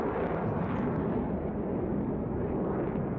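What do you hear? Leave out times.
Live fire from a fighter jet striking a rocky mountainside target.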